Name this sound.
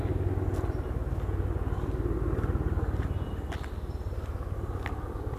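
machine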